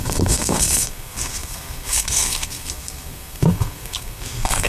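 Trading cards being handled: irregular short rustles, slides and light taps of cards.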